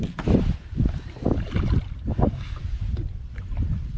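Wind rumbling on the microphone, with splashing and a few sharp knocks as a hooked bass thrashes at the side of the boat and is lifted from the water.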